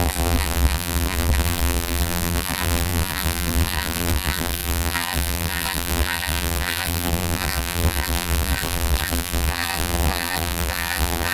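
Red felt-tip marker writing on paper: a faint, quick series of short scratching strokes as digits are drawn one after another, with a longer stroke near the end.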